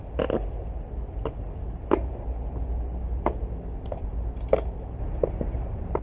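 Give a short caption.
High-heeled shoes walking on a hard floor.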